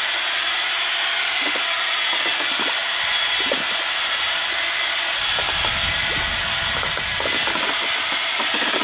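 Cordless drill driving a paddle mixer through a 5-gallon bucket of latex paint, spinning up suddenly and then running steadily, with a few light knocks.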